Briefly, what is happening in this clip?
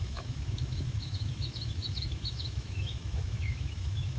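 Low, steady outdoor rumble on a handheld phone microphone.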